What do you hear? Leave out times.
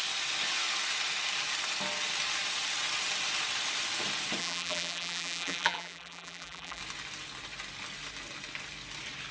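Ground spice paste of chili, shallot and garlic sizzling as it fries in hot oil in a steel wok, stirred with a spatula, with a few short knocks.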